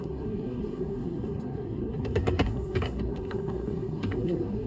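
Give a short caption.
Cabin noise of an Airbus A320neo taxiing, heard from a window seat: a steady low rumble from the engines and airframe.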